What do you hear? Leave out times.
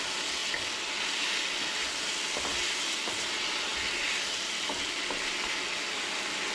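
Seasoned goat meat sizzling in a hot wok, stirred and scraped with a wooden spatula, with scattered knocks of the spatula against the pan.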